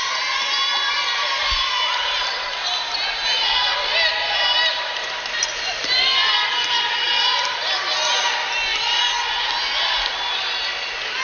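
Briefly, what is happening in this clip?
A basketball being dribbled on a hardwood gym court, with short low thuds. Voices of players and spectators call out in the hall throughout.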